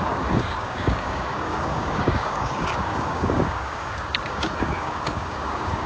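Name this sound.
hood latch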